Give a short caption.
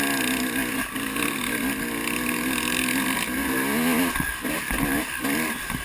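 Enduro dirt-bike engine ridden hard on a rough trail, revving up and falling back over and over as the rider accelerates, shifts and backs off.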